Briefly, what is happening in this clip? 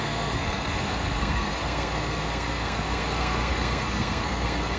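The DT466E inline-six turbo diesel of a 2000 International 4900 dump truck runs at idle while the hydraulic hoist raises the dump bed.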